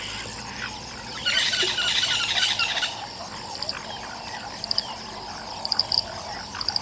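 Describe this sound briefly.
Frogs and birds calling.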